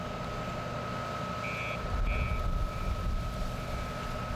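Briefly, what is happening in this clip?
A fire engine's engine and pump running steadily, feeding the hose line, with a constant high whine over a low rumble.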